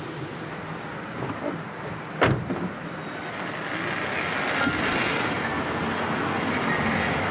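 A single sharp thump about two seconds in, then a passing car, its engine and tyres on the road growing louder.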